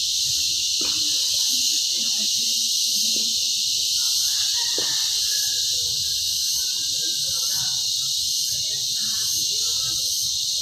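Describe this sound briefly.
Steady, high-pitched chorus of insects, unbroken for the whole stretch.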